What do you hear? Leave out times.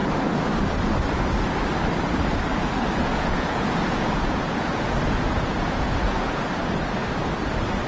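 Steady wash of small surf breaking among shoreline rocks and running up a sandy beach.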